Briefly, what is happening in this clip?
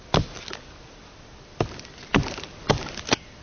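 Small hatchet chopping into a wooden stick held against a log: sharp, short wooden knocks in irregular groups, about twenty blows, with pauses between the groups.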